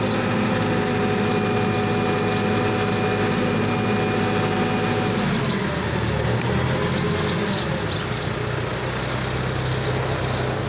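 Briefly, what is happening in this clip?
Telehandler diesel engine running at raised revs with a steady whine.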